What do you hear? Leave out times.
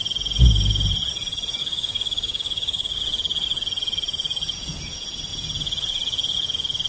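Night-time jungle insect chorus: several insects trilling at once in steady high bands.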